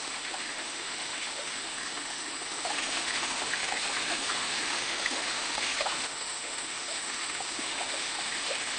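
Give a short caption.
Rushing water of a small waterfall pouring into a pool, a steady splashing wash.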